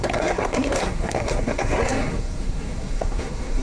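Light clicks and taps of plastic and metal action-figure parts being handled as a sword is fitted into the hand of a Bandai Metal Build Gundam 00 Qan[T] figure. The clicks come thickest in the first two seconds and then thin out.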